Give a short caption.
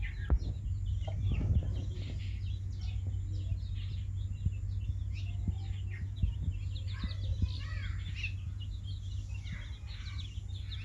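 Aseel chicks peeping almost constantly in short high chirps, with occasional clucking from the adult fowl, over a low steady hum.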